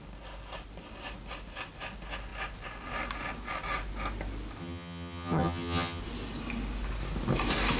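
A thin high-speed-steel carving knife with a 45-degree pointed tip cutting a straight line into a wooden board: a run of short, scratchy cutting strokes that grow louder toward the end, with one sharp knock a little past halfway.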